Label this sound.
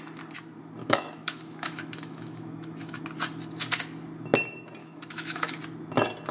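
ice in glass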